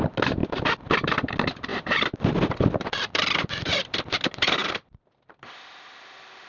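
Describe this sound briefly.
A cordless power driver driving screws into a wooden form, in loud rattling bursts.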